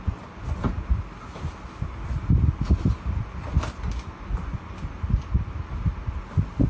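Dull thumps and knocks of packed goods being lifted out of a large cardboard box and set down, the cardboard knocking as things are handled, with a rustle starting near the end.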